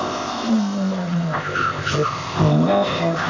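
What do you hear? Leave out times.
Hatchback rally car's engine, loud and at speed. The engine note holds.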